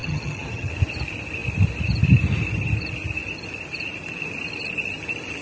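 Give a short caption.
Night insects, crickets among them, trilling steadily.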